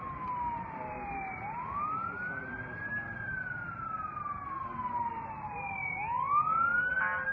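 Fire truck siren in a slow wail, each cycle rising quickly and falling slowly, repeating about every four to five seconds and growing louder near the end as the truck approaches.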